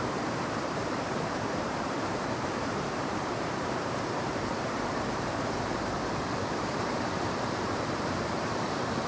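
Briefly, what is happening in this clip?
Fast-flowing stream water rushing over rocks: a steady, unchanging rush.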